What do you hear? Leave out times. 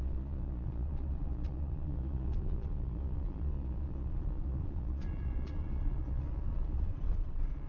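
Peugeot Boxer van driving on the open road, heard from inside the cab: a steady low engine and road rumble.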